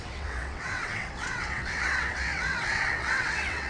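Crows cawing, many short calls in quick succession.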